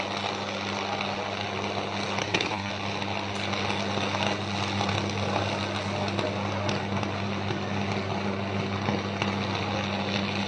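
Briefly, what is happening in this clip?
Sustained power arc on a high-voltage transmission line tower: a steady harsh electrical buzz with a crackling hiss over it. It is a line fault, the arc burning between conductor and tower hardware.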